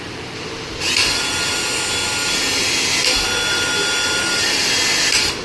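Small handheld power tool's electric motor running steadily for about four and a half seconds with a constant whine, starting about a second in and stopping near the end. Sharp clicks sound as it starts, once midway, and as it stops, with one more click just after.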